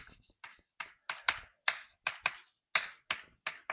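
Chalk writing on a chalkboard: a quick run of short, faint strokes and taps, about three a second, as an equation is written out.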